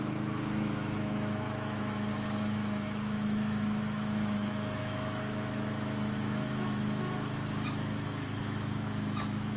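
A steady low mechanical hum with a few constant tones, with two faint ticks near the end.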